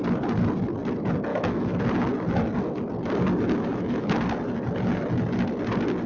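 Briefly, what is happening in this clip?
Many fireworks going off all over a city at once: a dense, unbroken crackle of bangs that blends into a steady rumble, without a lull.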